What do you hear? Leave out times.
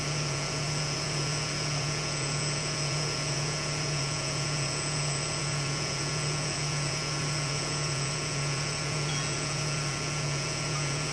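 An engine running steadily at constant speed: an even low drone with a few faint steady whines above it.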